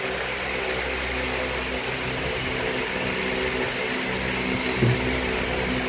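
Steady background hum and hiss with no clear event, and one brief soft thump about five seconds in.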